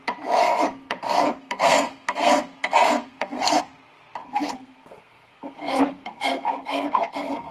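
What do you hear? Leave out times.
A spokeshave's blade shaving end grain around the knob of a hand-carved wooden baseball bat (a wood the maker thinks is mulberry), in short scraping strokes.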